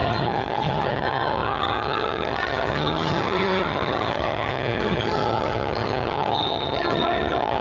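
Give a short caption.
Basketball dribbling on a hardwood gym floor under a steady din of crowd voices echoing in the hall.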